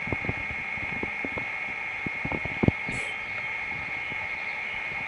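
Puppy squirming in grass during a belly rub: soft, irregular rustles and clicks, with one sharper click about two and a half seconds in, over a steady high-pitched drone.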